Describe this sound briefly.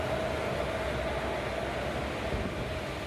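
Indian Railways WAP-4 electric locomotive and its coaches passing close alongside on the next track, with a steady rail running noise and a constant drone through it.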